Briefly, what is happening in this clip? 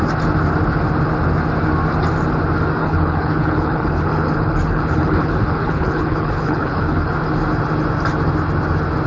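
Fendt 716 tractor's six-cylinder diesel engine running steadily under ploughing load, pulling a four-furrow Överum plough, growing slightly fainter as the tractor moves away.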